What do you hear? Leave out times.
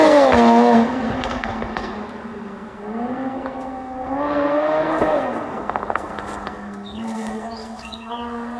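Jaguar F-Type's supercharged 3.0-litre V6 accelerating hard away.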